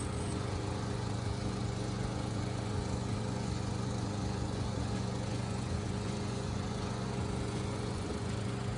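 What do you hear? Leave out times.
Craftsman M220 lawn mower's 150 cc Briggs & Stratton single-cylinder engine running while mowing grass.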